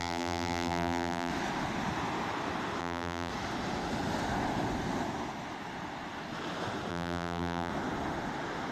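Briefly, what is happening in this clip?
Small waves breaking and washing up a sandy beach.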